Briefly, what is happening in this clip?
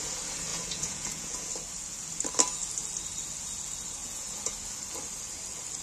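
Potato sticks deep-frying in hot oil in a metal kadai, a steady high sizzle, with a metal spatula scraping and knocking against the pan as they are stirred. Later the sizzle fades and a wire strainer basket clinks and scrapes as the fries are lifted out and tipped onto a plate.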